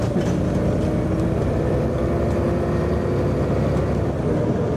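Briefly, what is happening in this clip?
Volvo B7LA articulated bus's diesel engine and drivetrain running, heard from inside the passenger saloon.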